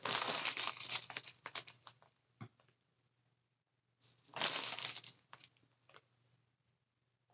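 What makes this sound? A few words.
crinkling material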